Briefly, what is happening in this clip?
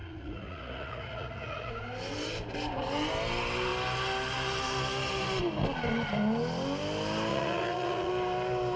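Drift car sliding through a track's corners.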